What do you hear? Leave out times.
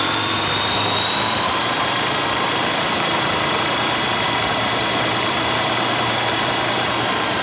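Helicopter on pontoons spooling up.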